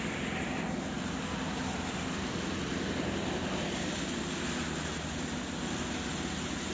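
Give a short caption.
Multicrop thresher running steadily while threshing mustard: a continuous mechanical drone with a steady high hiss above it.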